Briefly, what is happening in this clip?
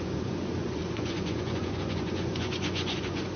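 Paper rustling and scraping as a folded pop-up card is handled and slid into a paper envelope, in two stretches with a couple of sharp clicks, over a steady low hum.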